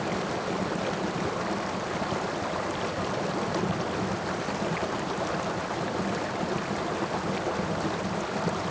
Soundscapes > Nature
River layers 03
Layers of river and waterfall sounds at the Loup of Fintry. Recorded in ORTF using Line audio CM4's.
casade, field-recording, nature, river, water, waterfall